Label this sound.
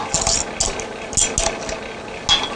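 kitchen utensils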